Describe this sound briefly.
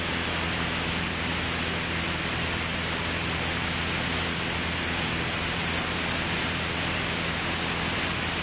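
Van's RV-10 light aircraft in flight: a steady loud rush of airflow over a low, even drone from the piston engine and propeller, unchanging throughout.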